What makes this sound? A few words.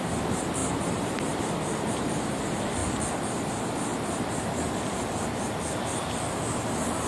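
insect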